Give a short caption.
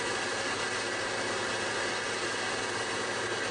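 Gas torch flame burning with a steady, continuous hiss, heating a brass joint for silver soldering.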